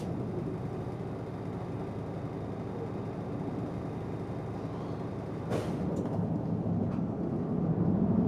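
A city bus's engine idling, heard from inside the cabin, with a short sharp hiss of air just after the start and a longer one about six seconds in, typical of the air brakes. After that the engine picks up as the bus pulls away.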